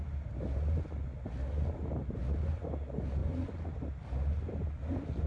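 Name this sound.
car engine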